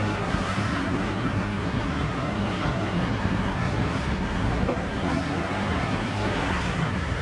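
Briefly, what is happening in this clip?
Steady road traffic noise from passing vehicles, a continuous rumble of engines and tyres.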